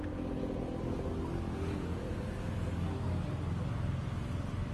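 Road traffic: a motor vehicle's engine running close by with a steady drone, its pitch shifting slightly about three seconds in.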